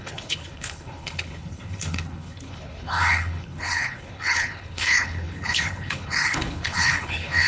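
A crow cawing: a run of evenly spaced calls, about two a second, starting about three seconds in. Before it there are a few faint clicks.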